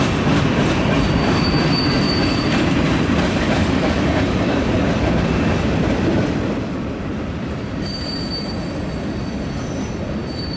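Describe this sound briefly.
HO-scale model freight train rolling along the track.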